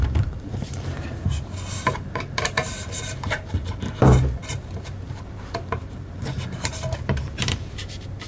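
Small RC car chassis parts being handled and fitted by hand: scattered light clicks and rubbing, with one sharp knock about four seconds in.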